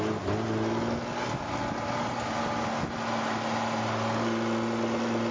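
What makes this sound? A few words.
car engine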